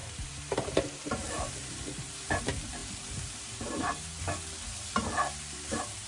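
Sliced mushrooms and peas sizzling in a nonstick frying pan while a wooden spatula stirs them, with irregular scrapes and knocks of the spatula against the pan. The salted mushrooms are cooking off the water they release.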